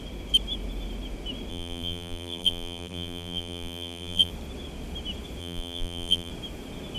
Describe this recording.
Night cicadas and other creatures of the night, trees cracking on wind and the ocean nearby. Recorded with a SD mixpre6 and a pair of primos 172 in AB stereo configuration.